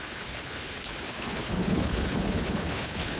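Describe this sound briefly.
Heavy rain falling steadily on lawn and pavement in a thunderstorm.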